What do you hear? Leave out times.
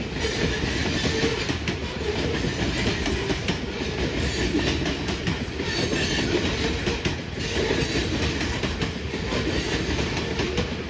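Freight train of covered hopper cars rolling past at close range. Steel wheels clatter over the rail in a steady repeating rhythm, with constant rumble underneath.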